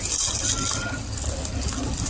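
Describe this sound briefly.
Cheetah feeding on a carcass: faint crunching and tearing of meat in a few short spells, over a low steady rumble.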